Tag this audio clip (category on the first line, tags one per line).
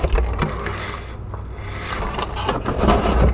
Sound effects > Objects / House appliances
Blue-brand
Blue-Snowball
box
close
foley
open
pizza
pizza-box